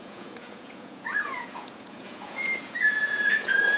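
Westie puppy whining: two short falling whines, then longer high, nearly level whines from about halfway in.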